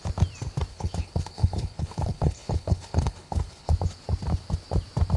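Rhythmic clopping of hard footfalls, about four a second, on a hard surface. A faint steady high tone and a few short chirps sit behind them.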